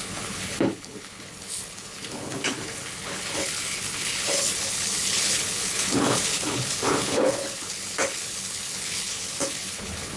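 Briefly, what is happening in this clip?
Spiced potato filling sizzling in a frying pan while a metal spatula stirs and scrapes it, with scattered clicks and taps.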